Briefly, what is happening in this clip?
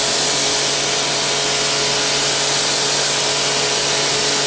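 NESCO high-pressure washer spraying continuously: a loud, steady hiss of the water jet with a steady hum underneath.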